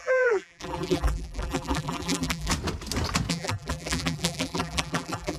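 Freshly gaffed yellowfin tuna beating its tail on the boat's deck: a fast, uneven run of hard slaps, many a second, starting about half a second in. It follows a brief whoop at the very start.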